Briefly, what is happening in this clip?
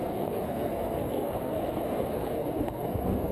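Wind rushing over the microphone and longboard wheels rolling on asphalt at downhill speed: a steady low rush with no let-up.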